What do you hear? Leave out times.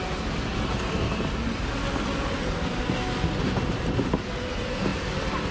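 Ice skates and a skating aid scraping and gliding over rink ice, a steady rough rumble.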